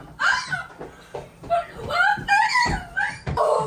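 Laughter mixed with short wordless vocal cries, some rising in pitch, from people reacting to a boy eating a very hot chip.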